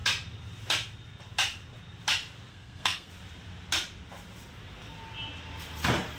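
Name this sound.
butcher's knife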